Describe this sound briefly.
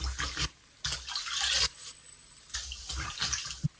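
A soft sponge is squeezed and released again and again under the water in a filled sink.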